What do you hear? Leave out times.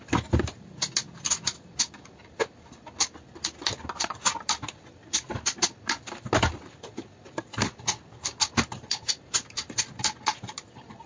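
Hand tools dismantling fluorescent light fittings: a screwdriver and pliers prying at the sheet-metal trays and plastic lamp holders, giving rapid, irregular clicks, taps and scrapes of metal on metal.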